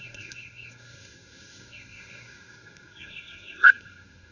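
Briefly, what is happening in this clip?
A small bird calling from the trees.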